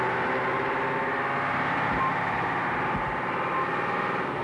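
Shelvoke and Drewry fire engine's engine running steadily as the pump drives along, heard from inside the cab.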